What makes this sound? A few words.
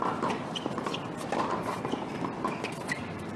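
tennis ball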